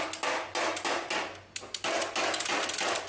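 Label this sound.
chain hoist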